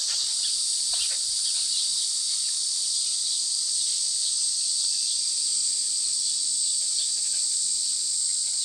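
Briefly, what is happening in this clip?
Cicadas buzzing in a continuous high-pitched drone, with a few short louder buzzes standing out.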